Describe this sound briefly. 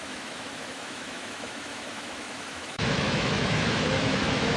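Waterfalls rushing.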